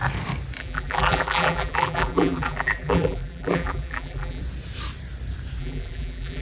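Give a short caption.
Potassium chloride solution being stirred by hand in a plastic tub, making irregular scraping and rubbing noises with soft clicks against the tub and the electrodes.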